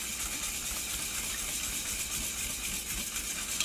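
Wire whisk beating a thin mixture of canned cream soups and milk in a stainless steel bowl: a steady, rapid swishing and wet slapping, with the wires rubbing against the metal bowl.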